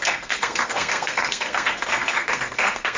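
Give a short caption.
A small classroom audience applauding.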